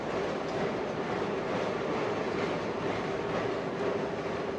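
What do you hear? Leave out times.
Manual treadmill belt rolling over its metal rollers under jogging feet.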